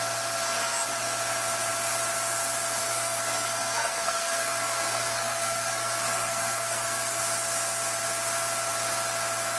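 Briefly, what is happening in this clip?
Self-converted RF45 CNC mill spindle running at high speed while a 1/8-inch cutter mills 3D lightening panels into a 1911 pistol slide. It makes a steady whine over a constant hiss, with no change through the cut.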